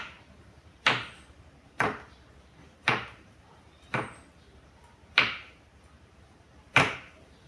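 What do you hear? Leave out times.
A small kitchen knife chopping through tempeh and striking a wooden cutting board.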